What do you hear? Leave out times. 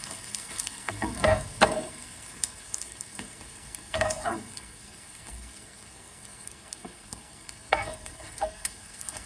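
Beaten eggs frying in plenty of hot oil in a frying pan, sizzling steadily. A plastic spatula scrapes and taps against the pan as the omelette is flipped, cut into pieces and lifted out.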